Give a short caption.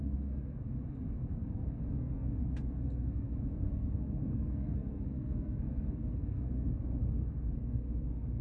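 Steady low engine and road rumble heard from inside a moving vehicle's cabin.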